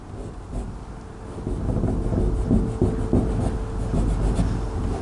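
A fingertip rubbing dry-erase marker off a whiteboard, in short rubbing strokes that grow busier after about a second and a half.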